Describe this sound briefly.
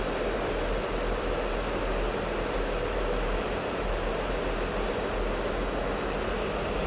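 Steady rumble and hum of a diesel train standing at the platform with its engine idling.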